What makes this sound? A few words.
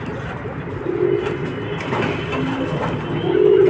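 pigeon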